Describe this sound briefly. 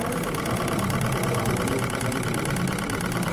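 Small model Stirling hot-air engine running steadily, its crank, pistons and flywheel giving a fast, even mechanical ticking over a steady low hum.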